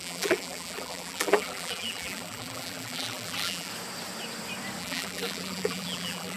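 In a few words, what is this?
bamboo knocking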